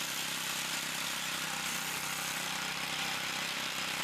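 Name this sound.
lawnmower engine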